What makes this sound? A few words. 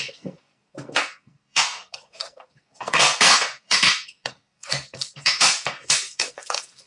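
crackling noise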